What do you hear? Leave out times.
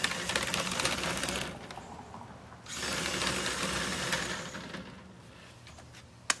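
A cordless drill turns a rotary brush rod inside a clogged dryer vent duct, making a fast, steady rattling clatter.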